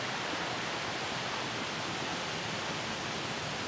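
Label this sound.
waterfall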